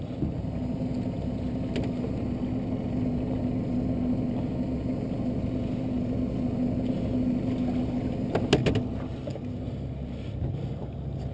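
A steady low machine hum with one held drone tone, from running machinery on or beside the moored boat. The tone fades about three quarters of the way in, and a few sharp clicks or knocks come just before it fades.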